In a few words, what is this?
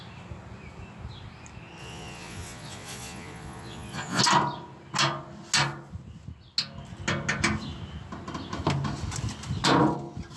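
knocks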